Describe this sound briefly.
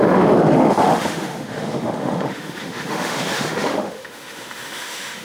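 Skis sliding over the snow with air rushing over the microphone as the skier moves downhill.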